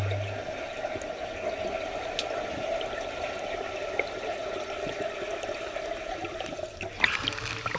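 Underwater ambience recorded by a submerged camera: a steady hum with a light bubbling hiss. About six and a half seconds in, the camera breaks the water's surface with a splash and a short burst of sloshing and dripping.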